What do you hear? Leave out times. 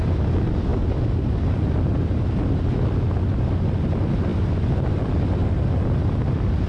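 Wind rushing over the microphone, mixed with the low drone of a Harley-Davidson XL1200R Sportster's V-twin engine running steadily at road speed.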